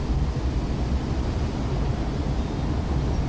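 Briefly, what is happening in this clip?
Strong storm wind and heavy rain making a steady rushing noise, with wind rumbling on the microphone.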